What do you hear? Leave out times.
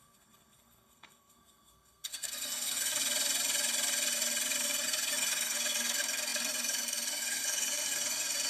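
Wood lathe running while a gouge cuts into a spinning walnut-and-cherry bowl blank, the cutting noise swelling several times as the tool bites.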